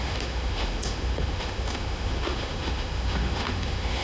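A handful of faint, scattered clicks of small plastic LEGO pieces being handled and pressed together, over near silence.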